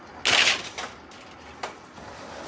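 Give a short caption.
Sheet of steel clanging and rattling as it is handled and fed into a sheet-metal machine.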